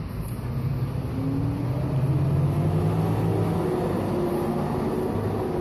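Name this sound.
vehicle engine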